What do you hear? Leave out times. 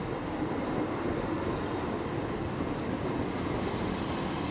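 Commuter train arriving, heard from trackside.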